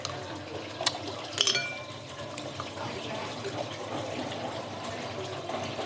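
Wet slurping and chewing as clam meat in sweet-and-sour sauce is sucked from the shell, with two sharp clinks of shell about a second in, the second ringing briefly.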